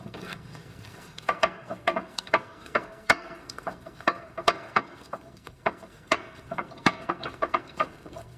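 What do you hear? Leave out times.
Metal hand tools clinking and clicking: a ratchet with a hex bit and socket extension being handled and fitted, in many sharp, irregular knocks. A faint low hum rises and falls now and then.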